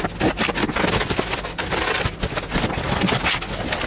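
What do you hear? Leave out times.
Packing sounds.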